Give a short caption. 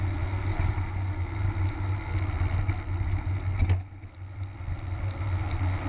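Wind and road rumble on a bicycle-mounted camera's microphone as the bike rolls along a paved road.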